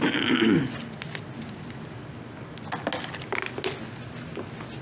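A man clearing his throat once, then a handful of small sharp clicks and taps as his hands handle something small at the pulpit.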